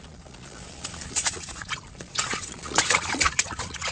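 A just-caught crappie being handled and unhooked over slushy ice: irregular wet slaps, flaps and rustles, busiest in the second half.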